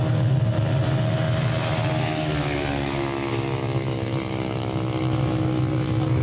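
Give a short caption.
Drag-race motorcycle engines revving hard, over a steady low drone.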